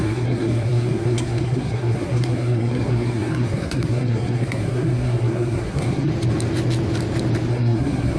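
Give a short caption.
Cats crunching dry kibble from a metal tray: scattered faint crunches and clicks over a loud, steady low hum that runs throughout.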